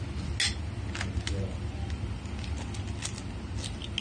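An egg is struck against the rim of a ceramic bowl to crack it, one sharp click about half a second in. Faint ticks follow as the shell is pulled apart.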